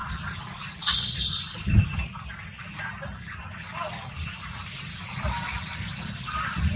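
A small bird calling in the background: short, high chirps that dip and rise in pitch, repeated about once a second, over a low steady rumble.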